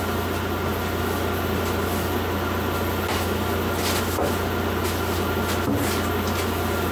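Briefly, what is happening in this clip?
Camper cabinet doors opening and banging shut, about ten sharp knocks and clunks spread out.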